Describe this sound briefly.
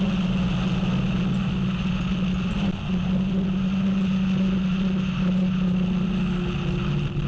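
John Deere tractor's diesel engine running steadily as the tractor drives along a road, heard close up beside its exhaust stack.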